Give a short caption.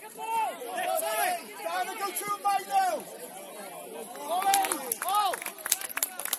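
Indistinct shouting and calling from players and spectators at an outdoor football match.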